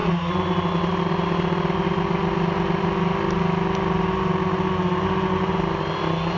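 A light aircraft's engine running steadily in flight, heard loud from on board as an even, unbroken hum.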